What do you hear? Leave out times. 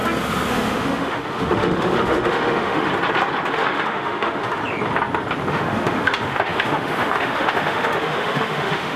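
Volvo L350H wheel loader's diesel engine running and revving under load as it works.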